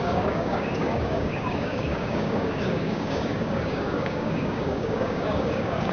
OWI Mall Sound Open Area
The ambient sound of a mall that has an open sky area